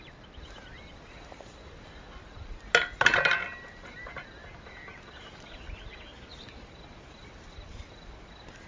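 A metal pan set down on an iron fire stand: a sharp clank about three seconds in, with a second clatter and brief metallic ringing. Faint bird chirps and a steady insect whine run underneath.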